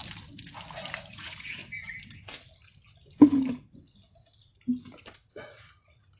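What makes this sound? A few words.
water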